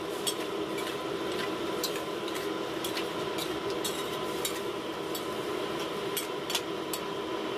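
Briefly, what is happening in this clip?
Metal spatula scraping and knocking against a metal wok during stir-frying.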